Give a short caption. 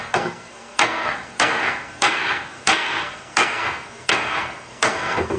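Hammer blows knocking apart wooden wall cabinets.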